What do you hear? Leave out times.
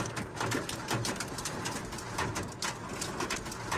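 Heavy rain pounding on a car's roof and windshield, heard from inside the car: a dense, steady patter of drops.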